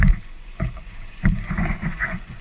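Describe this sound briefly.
Small inflatable motorboat under way on choppy water.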